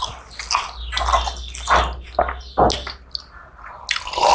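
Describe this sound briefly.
Close-miked eating by hand: chewing with an open mouth and wet squishing of rice mixed with dal, in irregular clicks and smacks.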